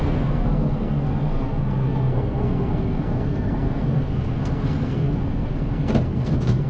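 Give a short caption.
Kubota M7060 tractor's diesel engine running steadily with its front-mounted snowblower working, a continuous low drone.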